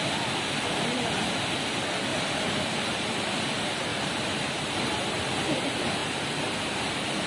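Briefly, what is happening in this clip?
Steady rush of a tall waterfall, two streams of water plunging into a pool below.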